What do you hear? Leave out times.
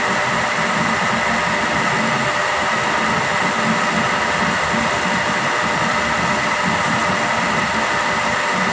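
Centre lathe running steadily, its motor and gearing giving a constant hum with a high whine, while a drill held in a drill chuck on the tailstock is fed into the spinning metal workpiece.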